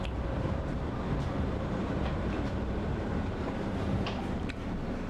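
Interior noise of a Pesa Fokstrot (71-414) low-floor tram: a steady low rumble with a few faint clicks scattered through it.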